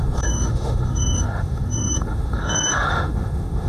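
GoolRC G85 micro quadcopter's onboard beeper sounding four short high-pitched beeps, a little under a second apart, which the pilot takes for a sign that the battery is running low.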